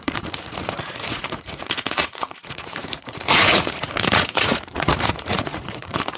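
Plastic packaging around a pack of comic books crinkling and tearing as it is pulled open by hand, with a louder stretch of crinkling about three seconds in.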